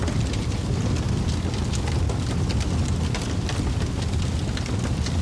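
Steady low rumbling noise with frequent small crackles and ticks scattered through it.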